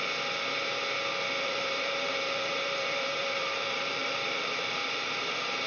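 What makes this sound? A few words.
drill press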